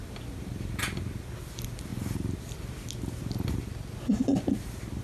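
Domestic cat purring steadily in a low, even pulse, with a quick cluster of three or four short louder sounds about four seconds in.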